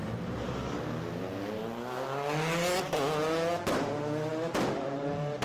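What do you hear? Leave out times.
Rally car engines accelerating hard one after another. Each engine note climbs and drops with gear changes, and sharp exhaust bangs come in among them.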